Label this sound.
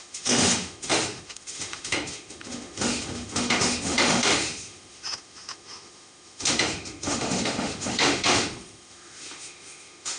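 handling noise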